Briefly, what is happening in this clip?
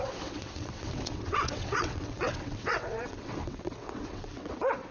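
A dog barking over and over.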